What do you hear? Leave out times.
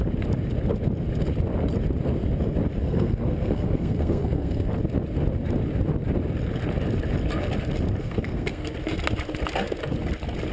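Wind buffeting the microphone and a Giant mountain bike's tyres rolling over a dirt trail at speed, a dense steady rumble.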